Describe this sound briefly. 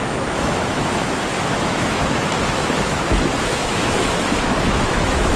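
Rushing whitewater of river rapids, a steady loud roar heard from on the water.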